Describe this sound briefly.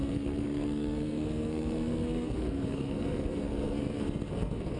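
KTM Duke 125's single-cylinder engine at high revs, its pitch climbing through each gear and dropping suddenly at every upshift, with slower falls where it slows for corners. A steady rushing hiss runs under it.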